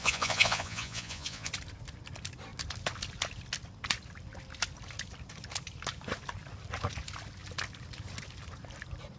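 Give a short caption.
A dog wallowing and rolling in a muddy puddle.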